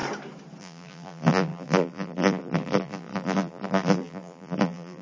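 A van's electric wheelchair lift motor humming steadily, cutting off just after the start as the lift stops. It is followed by a run of sharp knocks and clunks, about two a second, from about a second in until near the end.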